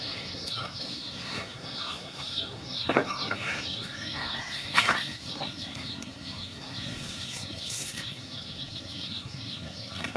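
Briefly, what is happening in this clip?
Chickens clucking and small birds chirping in a steady high chatter, with now and then a sharp tap or scrape of a small knife peeling a potato and cutting vegetables.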